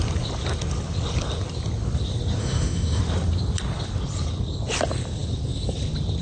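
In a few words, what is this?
fishing reel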